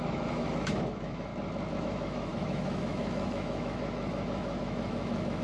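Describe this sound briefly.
Cummins V-555 "Triple Nickel" V8 diesel of a 1972 Brockway 358 truck idling steadily, heard from inside the cab.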